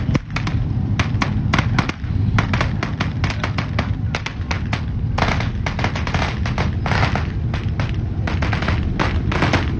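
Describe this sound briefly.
A rapid, irregular string of sharp pops and bangs, in clusters throughout, over a steady low engine rumble.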